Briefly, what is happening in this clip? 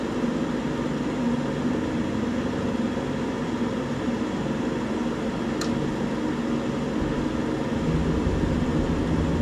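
Forced-air furnace running with a steady hum, called on by jumpering its thermostat terminals: the furnace itself runs fine, so the no-heat fault lies on the thermostat side.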